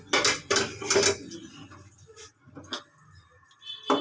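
Metal kitchen utensils clattering against a steel frying pan: a quick run of about four knocks in the first second and a half, then a couple of fainter clinks.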